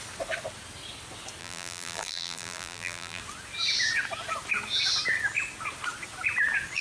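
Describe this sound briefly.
Birds chirping.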